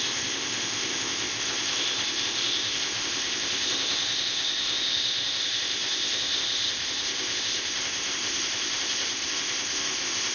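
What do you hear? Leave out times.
Drill press motor running, its bit working a small brass plate held in a vise.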